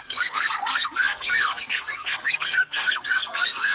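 Several dogs barking and yapping rapidly at a cornered lizard: high, overlapping barks, about five a second.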